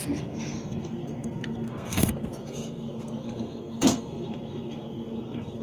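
Two brief knocks, about two seconds apart, over a steady low hum and faint room noise.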